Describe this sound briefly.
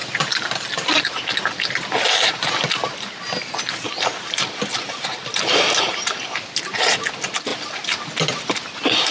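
Close-up chewing of chicken and rice.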